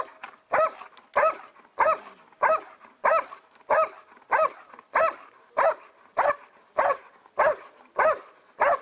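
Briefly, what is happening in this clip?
Belgian Malinois barking continuously at the decoy in the hiding blind, the hold-and-bark of an IPO protection routine.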